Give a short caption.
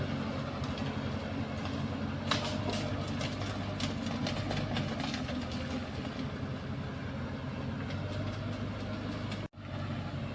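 Loaded Cửu Long truck's diesel engine running steadily at a crawl, with tyre chains on all four wheels clanking and rattling on the muddy track.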